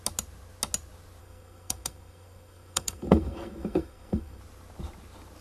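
Computer mouse clicking: a scattering of short, sharp clicks, several in close pairs, as menu entries are picked one after another.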